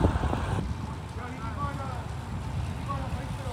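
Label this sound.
wind noise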